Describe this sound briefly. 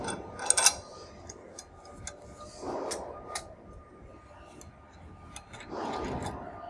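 Scattered light metallic clicks and knocks with glove rustling as a steel tensioner base and its fasteners are handled and fitted against a steel mounting bracket.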